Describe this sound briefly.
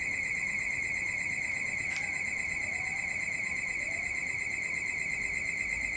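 A continuous high-pitched warbling alarm tone that holds steady and unchanging.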